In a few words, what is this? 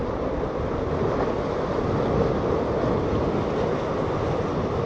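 boat engine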